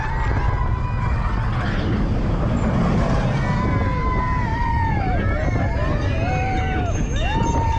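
Seven Dwarfs Mine Train roller coaster in motion, heard from the front seat: a loud, steady rumble of wheels on track and wind on the microphone. Over it come several long high-pitched sounds that rise, hold and fall away.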